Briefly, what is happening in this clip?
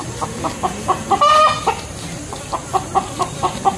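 Chicken clucking.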